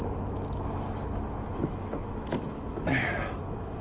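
Creaks and a few sharp knocks from a kayak angler's rod, reel and hull under load from a big hooked jack crevalle, over a steady low hum. A short hiss comes about three seconds in.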